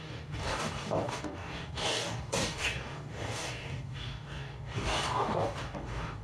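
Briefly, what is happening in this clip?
A man breathing hard while recovering between exercise sets. Four short, sharp breaths stand out, with softer breathing between them.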